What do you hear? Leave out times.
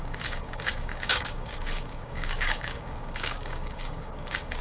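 Foil trading-card packs being torn open and crinkled, with the cards sliding and flicking as they are handled: an irregular run of sharp crackles and snaps, bunching into quick clusters at times.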